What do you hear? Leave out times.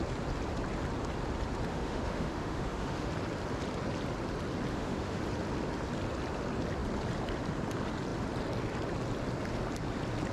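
Steady rush of river current.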